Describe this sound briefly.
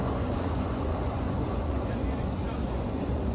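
Low, steady engine drone of a motor cruiser passing close by on the river, with its wash on the water.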